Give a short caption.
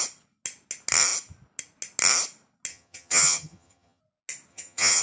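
Yuan 4 balisong being flipped: its metal handles and blade clack together in quick runs of sharp, ringing clicks.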